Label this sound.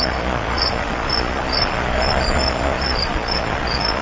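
cricket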